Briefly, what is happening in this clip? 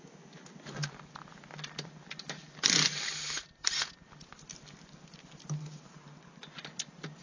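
Impact wrench loosening a car wheel's lug nuts.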